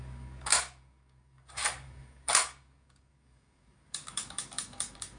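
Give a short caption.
Sharp metal clicks and clacks from a handmade steel replica FAL rifle being handled, its magazine worked at the magwell.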